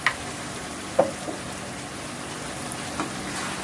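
Chicken adobo simmering and sizzling in its sauce in a frying pan while sliced onions are tipped in from a bowl and scraped off with a spatula. A few light utensil knocks against the pan, the loudest about a second in.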